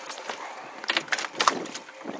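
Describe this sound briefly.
Irregular knocks and thumps on a boat deck as a freshly landed redfish is handled among the landing net.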